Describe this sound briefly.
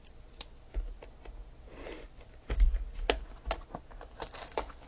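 Hands handling a cardboard trading-card box and its wrapped packs: rubbing, rustling and crinkling of wrappers and cardboard, with many sharp taps and clicks as packs are pulled out and set down.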